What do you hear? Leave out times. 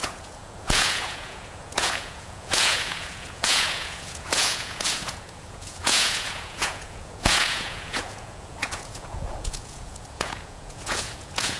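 Whips cracking over and over.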